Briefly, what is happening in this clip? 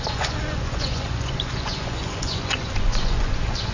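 Flies buzzing steadily, with scattered small clicks, scrapes and wet tearing as a knife cuts into a raw shark and hands pull its belly open.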